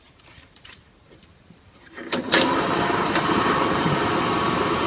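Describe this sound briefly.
Chinon 2000GL dual-gauge 8mm cine projector switched on: after a few faint handling clicks.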